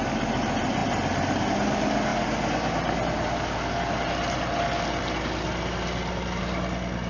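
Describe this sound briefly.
A Cummins Big Cam inline-six turbo diesel in a 1987 Peterbilt 379 semi truck, running with its pitch rising and falling as engine speed changes.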